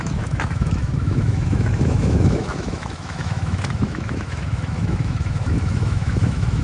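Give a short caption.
Motor vehicle engine running under way, with wind buffeting the microphone.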